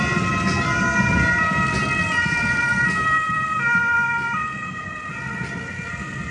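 Several steady siren tones sounding together over a rumbling background, sliding slightly down at first, then shifting pitch in steps a few times before easing off a little.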